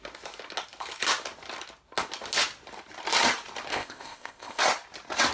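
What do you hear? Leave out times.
Plastic packaging crinkling and rustling in a string of irregular bursts as it is pulled open by hand.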